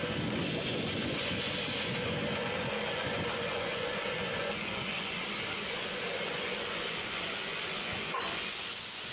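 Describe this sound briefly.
Beyer Peacock steam locomotive moving slowly through a rail yard, its steam hissing, with a few sharp knocks and clanks.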